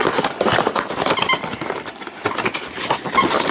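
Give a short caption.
A husky chewing a plush fox squeaky toy: the squeaker squeaks again and again, mixed with the clicks and rustle of chewing.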